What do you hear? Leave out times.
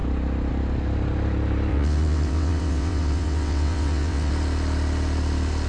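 Motorcycle engine running at a steady cruise while riding, with wind and road noise on the microphone.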